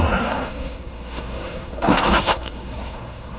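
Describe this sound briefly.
A thin metal pick and small parts clicking and clinking lightly against a Bosch EV1 fuel injector's nozzle end as its spacer is worked on by hand.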